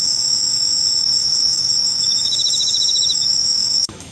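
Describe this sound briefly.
Insects singing in a steady, high-pitched unbroken drone.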